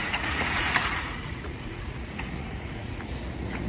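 Metal shopping cart rolling over asphalt, its wheels and wire basket rattling, loudest in about the first second, over a steady low rumble.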